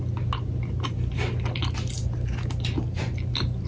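A person biting into and chewing a slice of oven-baked frozen pizza, with faint, irregular crunches of the crust over a steady low hum.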